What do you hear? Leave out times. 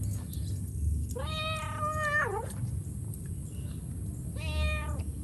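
Domestic mother cat meowing over and over to call her kittens.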